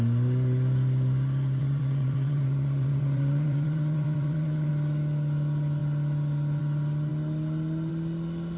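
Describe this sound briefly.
Lifted Jeep's engine running at steady, moderate revs as it crawls up a rock ledge. The pitch rises and falls gently with the throttle.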